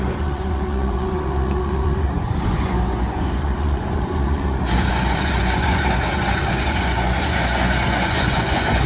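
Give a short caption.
1998 Case IH 2388 Axial-Flow combine's six-cylinder diesel engine running as the machine moves slowly, a steady engine tone that shifts in pitch a few times.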